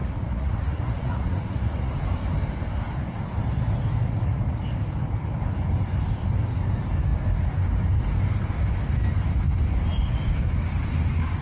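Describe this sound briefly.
Outdoor ambience.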